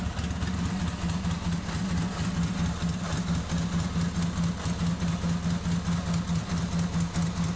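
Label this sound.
motorcycle engine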